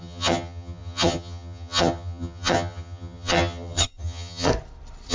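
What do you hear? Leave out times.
Cutco kitchen knife cutting apple on a wooden cutting board.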